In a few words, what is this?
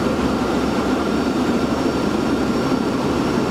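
aircraft cabin noise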